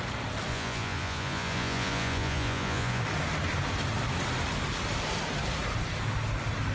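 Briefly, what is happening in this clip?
Street noise of cars passing on a wet, slushy road, a steady hiss of tyres that swells as each vehicle goes by, over a low rumble of wind on the microphone.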